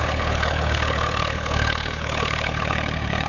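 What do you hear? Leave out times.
Swaraj 855 tractor's diesel engine running steadily under load while it pulls a laser land leveller's scraper bucket through dry, loose soil.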